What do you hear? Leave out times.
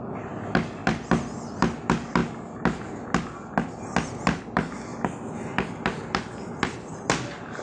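Chalk tapping and scraping on a blackboard while writing a line of text.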